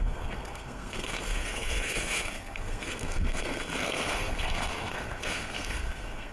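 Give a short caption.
A cat eating from a plastic bowl, with irregular rustling, crinkling and soft clicks of handling close by.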